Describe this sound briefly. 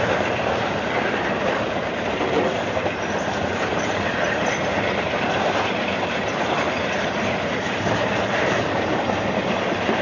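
Freight train of covered grain hopper cars rolling past, its steel wheels running steadily over the rails.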